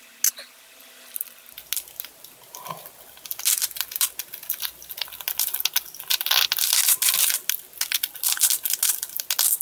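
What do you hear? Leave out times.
Adhesive tearing as a cracked tablet touch-screen glass is peeled off its frame. A few faint clicks come first.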